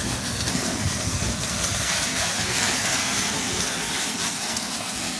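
Garden hose spraying water onto a leafy shrub: a steady rushing spray of water on the leaves.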